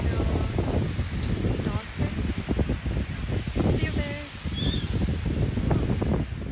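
Strong wind buffeting a phone microphone on a beach, a loud rumbling, gusty rush that stops abruptly near the end.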